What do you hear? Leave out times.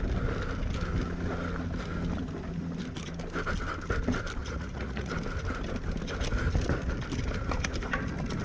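Mountain bike ridden down a rough enduro trail: the continuous clatter and rattle of chain, tyres and frame over rocks and roots.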